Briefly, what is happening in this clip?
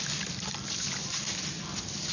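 Damp sand-cement block being crushed and crumbled by hand over a tub of muddy water.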